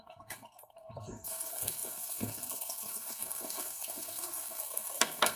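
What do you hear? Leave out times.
Scattered clicks and knocks of things being handled.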